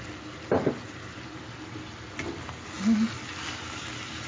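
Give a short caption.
Chayote, carrots and eggplant sizzling steadily in a stainless steel skillet as they are stir-fried.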